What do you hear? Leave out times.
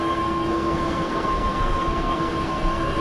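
Jet airliners taxiing on idle thrust, among them a United Boeing 777.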